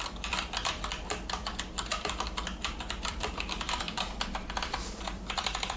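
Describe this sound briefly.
Steady, fast typing on a Modecom Volcano Lanparty 2 RGB tenkeyless mechanical keyboard with Gateron Brown tactile switches and ABS keycaps.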